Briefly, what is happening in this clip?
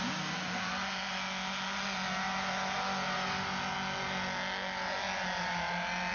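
Off-road rail buggy's engine held at high, steady revs under full load as it climbs a steep dirt hill.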